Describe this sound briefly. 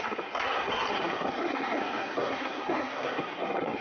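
Automatic screen printing machine for glass and plastic bottles running: dense mechanical clatter and sharp knocks.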